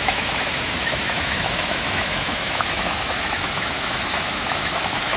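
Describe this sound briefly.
Heavy hail and rain falling steadily on gravel and grass: a dense, even hiss peppered with the small ticks of hailstones landing.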